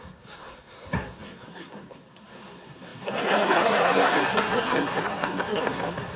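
Audience laughter that swells about three seconds in and slowly tapers off near the end, preceded by two short knocks.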